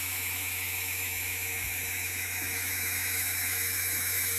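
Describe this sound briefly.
Narrow-gauge steam locomotive standing with steam hissing steadily.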